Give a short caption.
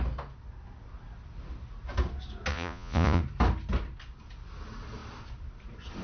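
A series of knocks and clunks from hand tools being handled against plywood in a small enclosed space.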